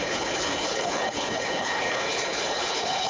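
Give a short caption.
Freight train's container flat wagons rolling past, wheels clacking over rail joints, with thin steady high-pitched tones above the rumble.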